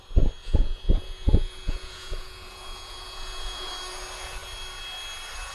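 Footsteps thudding about three times a second as a person walks through grass, stopping about one and a half seconds in. A steady high-pitched whine with hiss follows.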